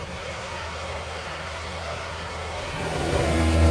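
Snorkel A62JRT articulated boom lift's four-cylinder turbocharged Kubota diesel engine running as the machine drives over rough ground on hydrostatic four-wheel drive. A steady low engine note that grows louder about three seconds in as the machine comes closer.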